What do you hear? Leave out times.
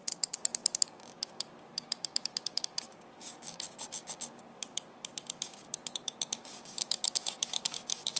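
Attack Shark X3 wireless gaming mouse being clicked rapidly.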